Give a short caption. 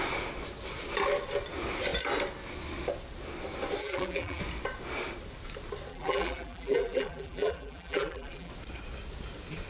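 Metal floor-lamp parts clinking and scraping as the pole and collar are screwed into the metal base.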